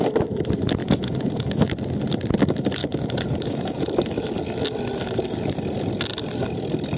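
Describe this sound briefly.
Cyclocross bike ridden over rough ground, rattling and knocking frequently, under a steady rush of wind on the microphone.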